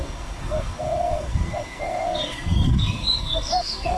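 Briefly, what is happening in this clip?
Spotted doves cooing in a steady run of low notes.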